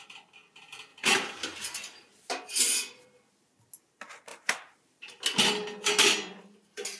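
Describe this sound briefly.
Metal and glass clinks and clatters as a round-wick kerosene heater is opened up, its chimney and burner parts lifted and handled.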